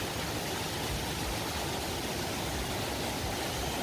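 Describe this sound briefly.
Large mountain waterfall, about 50 m high, and the cascade below it in heavy flow, making a steady, loud rush of falling water.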